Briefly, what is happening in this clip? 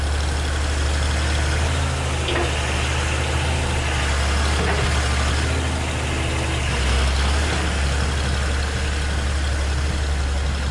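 Farm tractor engine running steadily under load as the tractor pushes snow with its front-loader bucket, getting louder and softer as it moves.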